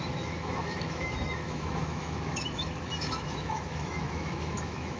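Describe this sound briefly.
Volvo EC480 excavator's diesel engine and hydraulics running steadily under load while the bucket levers a large marble block.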